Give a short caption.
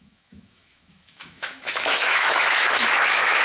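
Audience applauding.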